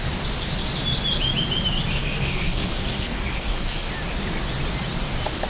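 A small songbird sings one descending phrase of quick high notes lasting about three seconds, over a steady low rumble of background noise.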